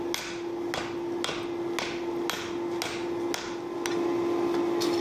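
Hand hammer striking a red-hot grader-blade face plate on a cast iron anvil to set a forge weld, about two blows a second. There are seven sharp blows, then lighter ones near the end, over a steady hum.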